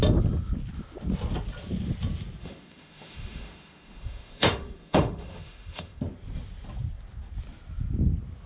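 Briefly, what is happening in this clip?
Sharp metallic clicks and knocks, irregularly spaced, as a metal gutter connector is worked and pressed onto the joint between two steel gutter sections, over rustling and handling of the gutter by gloved hands.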